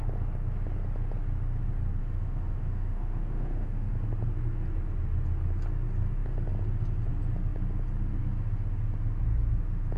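Steady low rumble of a car engine idling.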